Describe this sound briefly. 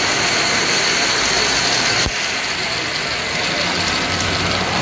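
Galton board.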